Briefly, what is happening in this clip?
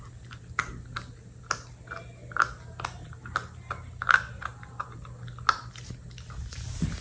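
A puppy chewing on a hard dog chew: irregular sharp crunches and clicks of teeth on the chew.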